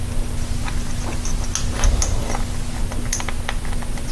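Small metal brake-valve parts clicking and ticking as they are handled and fitted into a brake distribution valve body by hand: a scatter of light, sharp clicks at irregular intervals. A faint steady hum runs underneath.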